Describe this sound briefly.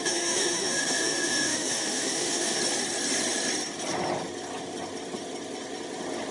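Band saw running and cutting through a thick round slice of log. The cutting hiss swells and eases in long stretches as the wood is fed into the blade.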